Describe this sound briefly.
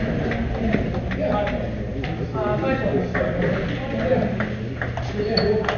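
Table tennis balls clicking sharply and irregularly off paddles and tables from several rallies going on at once.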